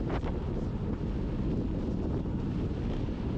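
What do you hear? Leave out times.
Wind buffeting the microphone of a camera on a moving bicycle: a loud, steady low rumble, with a few faint ticks now and then.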